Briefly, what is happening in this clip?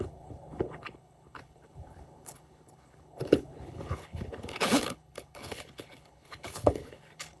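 Handling sounds from a soft silicone zip case.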